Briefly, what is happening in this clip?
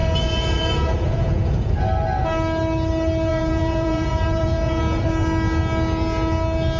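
A vehicle horn blowing in long, steady blasts.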